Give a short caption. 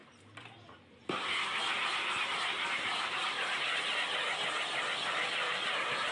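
Propane shrink-wrap heat gun blowing with a steady roaring rush, shrinking plastic wrap.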